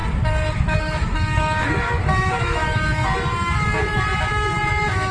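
Bus telolet horn playing a tune of several stepping notes over the low rumble of traffic.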